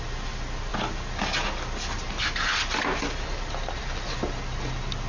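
Pages of a thick-papered photo book being turned by hand: a light tap about a second in, then paper rustling and sliding, loudest about three seconds in, and a few small ticks after.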